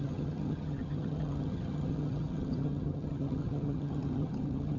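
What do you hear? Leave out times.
Douglas DC-3's twin radial piston engines running at taxi power, heard from the cabin over the wing: a loud, steady drone.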